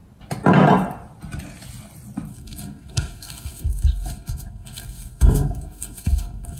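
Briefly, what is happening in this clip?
Hands kneading soft besan dough in a glass bowl: soft squishing and slapping of the dough with small clicks of the bowl.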